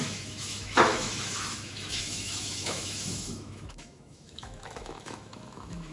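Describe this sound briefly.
Cola poured from a can into a glass tumbler, the liquid splashing and fizzing.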